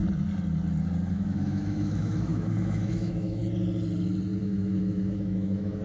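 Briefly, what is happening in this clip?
Ferrari 458's V8 engine revving as the car pulls away past, its pitch rising and falling.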